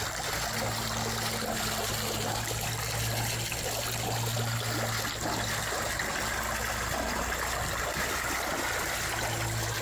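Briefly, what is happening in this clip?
A dog splashing into a swimming pool and swimming after a thrown toy.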